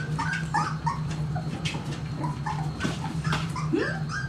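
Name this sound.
puppy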